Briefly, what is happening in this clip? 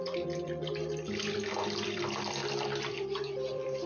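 Hot milk pouring faintly from a measuring jug into thickening béchamel sauce in a frying pan, stirred with a silicone whisk.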